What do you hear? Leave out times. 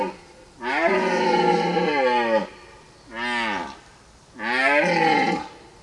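Deer calling.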